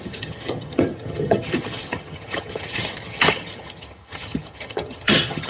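A few sharp clicks and knocks from hands working the airbox lid clips on a Nissan Xterra. The two loudest come in the second half, about two seconds apart.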